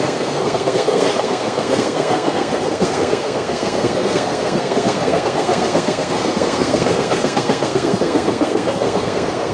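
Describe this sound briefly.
Electric-locomotive-hauled container freight train passing close by.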